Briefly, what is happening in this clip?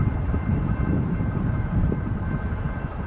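Approaching freight train led by GE C44-9W diesel-electric locomotives, a low rumble growing louder.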